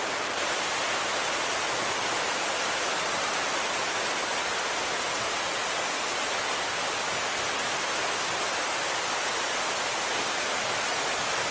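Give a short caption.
A dense mass of tra catfish (pangasius) splashing and churning at the pond surface in a feeding frenzy, a loud, steady rushing splash.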